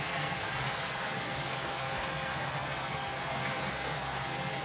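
Sailboat's inboard diesel engine running steadily while the boat motors along at about 5 knots, under an even hiss.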